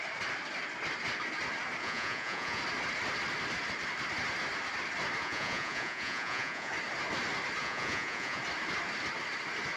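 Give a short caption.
Heavy rain pouring down, a loud, steady, dense patter that does not let up.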